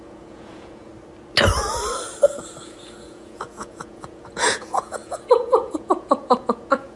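A sudden loud burst about one and a half seconds in, then a person laughing in short rapid bursts, about four a second, over the last few seconds.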